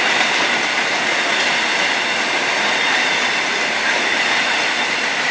A coal train from Fiddlers Ferry Power Station passes the path through the farmers field.